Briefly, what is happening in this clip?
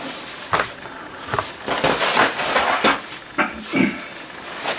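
Handling noises as hardcover books are moved about.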